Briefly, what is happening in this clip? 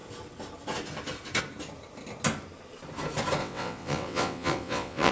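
Hand screwdriver turning a screw at the oven igniter bracket in the sheet-metal floor pan: scraping and rubbing with a few sharp metal clicks.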